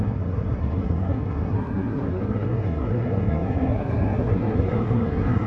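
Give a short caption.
A motor vehicle engine running with road noise, getting gradually louder.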